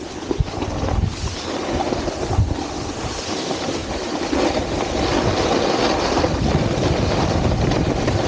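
Snowboard sliding and scraping over icy, hard-packed snow, with a steady rush that grows louder about one and a half seconds in and low thumps from the board chattering over the ice, mixed with wind buffeting the microphone.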